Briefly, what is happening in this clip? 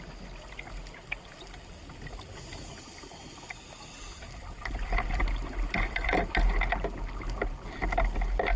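Underwater ambience heard through a camera housing: a steady low rumble.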